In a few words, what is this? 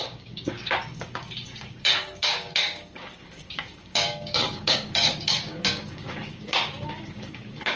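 wok stirring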